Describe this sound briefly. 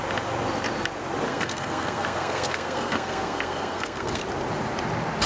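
Stunt scooter wheels rolling over concrete skatepark ramps, with many sharp clacks and knocks of the wheels and deck landing and striking the surface.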